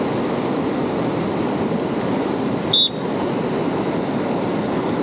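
Fast river current rushing steadily through rapids. About three seconds in there is one brief high-pitched chirp.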